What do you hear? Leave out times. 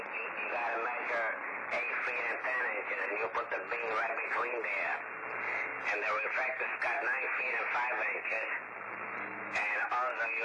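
A man's voice received over a CB radio on lower sideband, sounding thin and narrow with static hiss underneath as the other station talks.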